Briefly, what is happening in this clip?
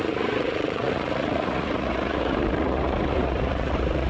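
Helicopter turbine and rotor heard from inside the cockpit, a steady low drone with a thin turbine whine.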